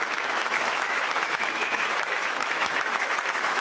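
A roomful of people applauding steadily: dense, even clapping.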